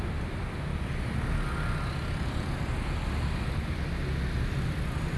Traffic Noise, Underpass, Train traveling through, Sony PCM D50 + Soundman OKM II
Taoyuan County, Taiwan, 11 September 2013